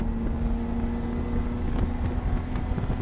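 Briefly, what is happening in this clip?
BMW E30 race car's six-cylinder engine heard from inside the cockpit, pulling hard under full acceleration. Its pitch climbs and drops back several times as it is shifted up through the gears, over wind and road noise.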